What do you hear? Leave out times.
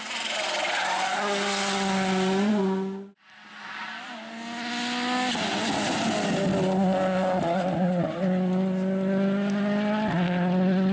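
World Rally Cars' turbocharged 1.6-litre four-cylinder engines running at high revs as the cars pass at speed, the pitch climbing and stepping with each gear change.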